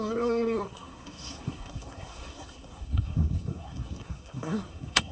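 A person's voice held on one steady tone for about a second, like a long hum, then water lapping and splashing against a small sailing dinghy's hull. A short voice sound and a single sharp click come near the end.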